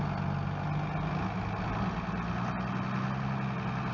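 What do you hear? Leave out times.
Diesel engine of a 2002 New Holland TM125 4WD tractor running steadily, its pitch shifting up and down a few times.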